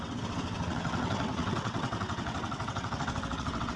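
Outrigger boat's inboard engine running steadily under way, a loud, fast, even pulsing beat.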